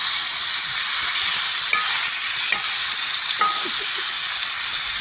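Fish steaks sizzling in oil on a cast-iron griddle, a steady hiss. A metal spatula clicks sharply against the pan three times around the middle.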